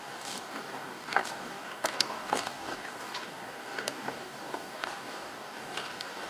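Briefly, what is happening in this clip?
Scattered light clicks and knocks of a motorcycle's plastic belly pan and lower fairing being worked loose and taken off.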